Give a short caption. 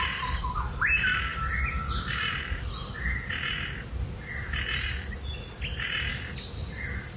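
Several birds chirping and calling in quick succession.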